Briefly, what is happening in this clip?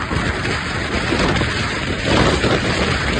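Wind rushing and buffeting over the microphone, with road noise from a car at highway speed.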